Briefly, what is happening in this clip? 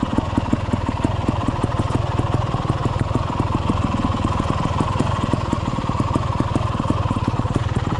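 Trials motorcycle engine running at low revs while being ridden.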